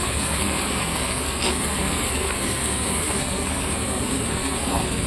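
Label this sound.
background hum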